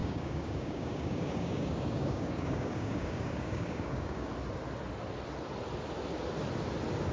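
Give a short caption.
Sea waves breaking and washing over a rocky shore.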